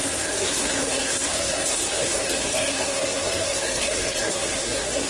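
Thin batter pouring from a bowl into a frying pan of peppers in hot oil, with a faint steady sizzle and a few small crackles.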